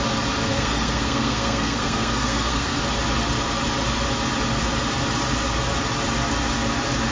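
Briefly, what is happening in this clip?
Tormach 770 CNC mill's spindle running steadily at about 2,300 RPM with a 3/8-inch end mill, under an even hiss of coolant spray. The tool is making its opening laps of an adaptive toolpath around a Hastelloy X block, at most grazing the corners before the full cut engages.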